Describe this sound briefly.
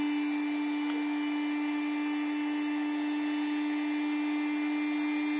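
Electric rotary tool with a grinding stone running at about 18,000 rpm.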